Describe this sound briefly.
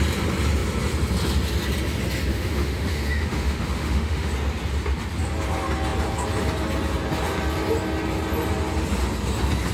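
Norfolk Southern freight train's tank cars and covered hopper cars rolling past close by, with a steady rumble and wheel-on-rail noise.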